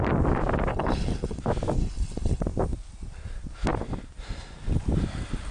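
Wind buffeting the microphone of a camera on a moving bicycle, in uneven gusts, with a single sharp click about three and a half seconds in.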